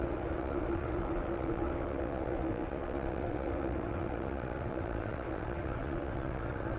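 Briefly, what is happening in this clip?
Steady distant jet engine rumble across the airfield with a steady hum, while small birds chirp a few times.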